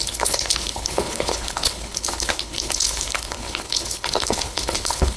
Sound effects > Objects / House appliances
Ice Cubes Melting in Plastic Cup - Contact Mic
Recorded with a Metal Marshmallow Roaster + Morsel contact mic into a Tascam X6 Portacapture. I stuck the mic onto a plastic cup of warm water with a handful of ice cubes melting in it and cranked the gain way up to where even lightly touching the cup could make it clip. Processed with Ableton Live and RX 11 to help it sound a bit cleaner and normalize the volume.